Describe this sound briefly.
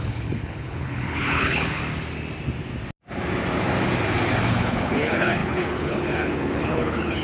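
Roadside traffic: motorcycles, cars and heavy vehicles passing close by, with a steady low engine rumble.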